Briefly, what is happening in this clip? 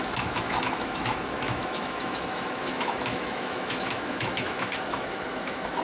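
Keys of a backlit gaming keyboard clicking in quick, uneven bursts as they are pressed during play.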